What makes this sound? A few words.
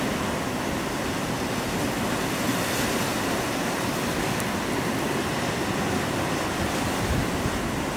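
sea waves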